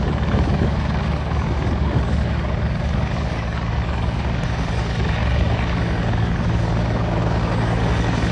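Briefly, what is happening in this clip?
Helicopter hovering low overhead: the steady, even beat of its rotor blades over the engine's running noise.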